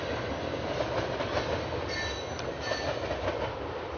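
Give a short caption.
Freight train tank cars rolling along the rails, wheels clacking over the rail joints.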